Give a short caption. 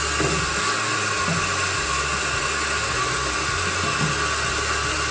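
Tap water running steadily from a sink faucet into a plastic jar, filling it.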